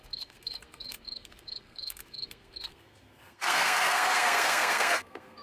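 A quiet, regular high chirping, about three short chirps a second, then loud audience applause starting nearly three and a half seconds in and lasting about a second and a half before cutting off sharply.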